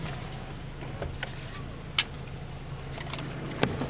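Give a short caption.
Drive-up ATM keypad beeping as a PIN is keyed in.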